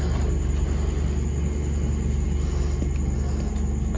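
Hands pressing and rubbing through crumbled gym chalk powder, a soft powdery rustle with a few faint ticks, over a steady low hum.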